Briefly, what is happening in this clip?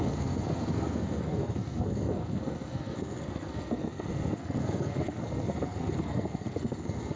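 Motorcycle riding along at road speed, its engine mixed with wind buffeting on the microphone.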